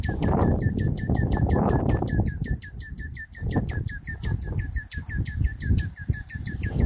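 Common nightingale repeating a short note in a fast, even series, about seven a second. Low rumbling gusts of wind on the microphone sound under it, loudest about a half and one and a half seconds in.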